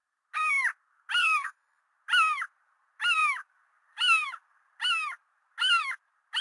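A gull calling: a run of about eight harsh calls, roughly one a second, each falling in pitch.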